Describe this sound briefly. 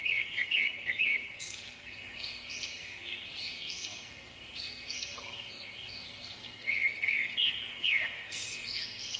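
Small birds chirping and trilling in quick clusters of high notes.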